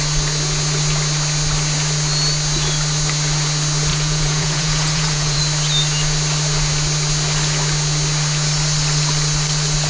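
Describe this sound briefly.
Steady low hum with a faint background hiss, and a few brief, faint high chirps now and then.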